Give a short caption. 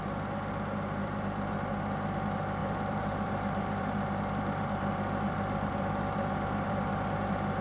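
A steady machine-like hum holding constant low tones.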